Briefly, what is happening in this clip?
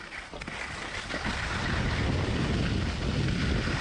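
Skis running fast down a hard-packed ski slope: wind rushing over the action camera's microphone, with the skis scraping on the snow.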